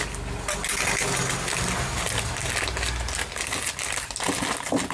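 Clear plastic packet crinkling and crackling as it is cut and pulled open by hand, in irregular sharp crackles, the loudest about four and a half seconds in. A low hum sits under the first three seconds or so.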